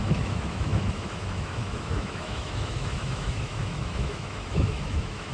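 Aquarium air stones bubbling: a steady rushing, bubbling water noise with a heavy low rumble and a couple of brief swooshes.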